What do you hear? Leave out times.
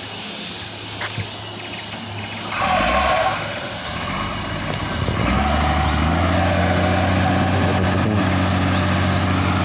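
A few faint clicks.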